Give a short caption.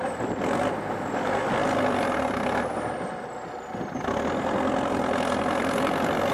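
Zetor tractor's turbocharged diesel engine working hard under load, hauling a loaded trailer through mud. The turbocharger's high whistle rises and falls several times as the revs go up and down.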